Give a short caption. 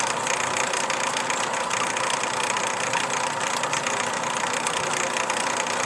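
Steady mechanical hum with a faint whine held at one pitch, like an engine or machine running at idle.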